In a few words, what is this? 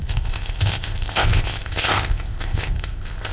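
card pack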